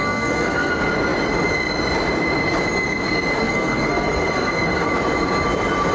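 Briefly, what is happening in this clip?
New York City subway train's steel wheels squealing as it takes a curve, over a steady rumble of wheels on rail.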